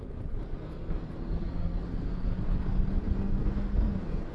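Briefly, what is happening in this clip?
Motorcycle under way, its engine and rumble from the road and wind growing louder as it gathers speed.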